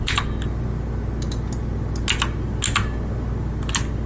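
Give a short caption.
Scattered clicks of a computer keyboard and mouse, single and in quick pairs.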